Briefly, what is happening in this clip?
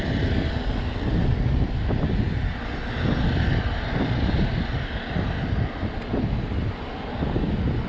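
Wind rushing over the microphone of a mountain bike in motion, with the rumble and rattle of its tyres and frame over a rough dirt trail.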